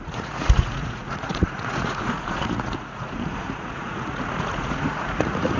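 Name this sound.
rain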